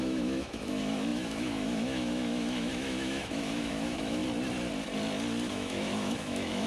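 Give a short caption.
Husqvarna TE300i two-stroke dirt bike engine running under load on a rocky climb, its revs rising and falling with the throttle.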